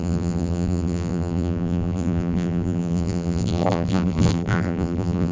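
Brown coloured pencil scratching on paper as a small paper stem is coloured in, faint strokes with a few short, louder ones about four seconds in.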